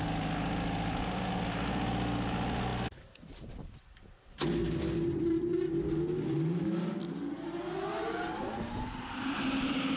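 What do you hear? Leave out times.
A grain-bin aeration fan started at its push-button switch, the motor and fan winding up in a rising whine.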